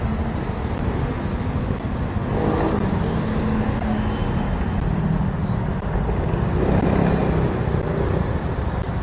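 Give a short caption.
Street traffic.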